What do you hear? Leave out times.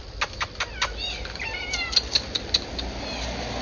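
Domestic cats meowing.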